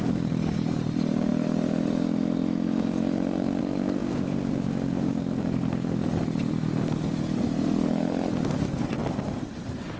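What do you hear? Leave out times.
Royal Enfield Thunderbird's single-cylinder engine under way at speed, its note climbing slowly with the revs and dropping back at each gear change.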